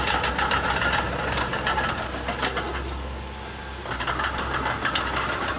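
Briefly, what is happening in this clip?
Komatsu D20P mini bulldozer's diesel engine running under load with a steady clatter.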